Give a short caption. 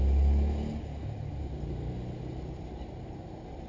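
Honda XRE 300 single-cylinder four-stroke motorcycle engine revving up through the gears.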